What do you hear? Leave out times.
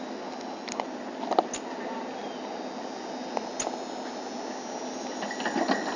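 Pygmy marmosets moving against a small camera in a plastic treat station: fur brushing over the microphone and little claw taps and scratches on plastic.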